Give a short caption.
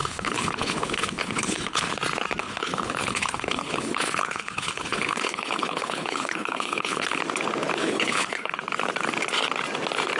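Ice skate blades gliding and scraping over natural ice: a steady scraping hiss with many small crackling clicks.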